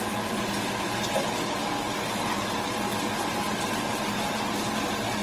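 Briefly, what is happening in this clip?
Bathroom sink tap running steadily, water pouring into the basin, with a few faint clicks.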